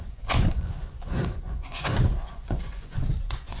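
Cardboard camera box being opened by hand: the flaps are pulled open and the inner packaging is rubbed and shifted, making a series of short scrapes, rustles and light knocks.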